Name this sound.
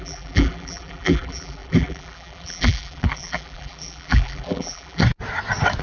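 hoe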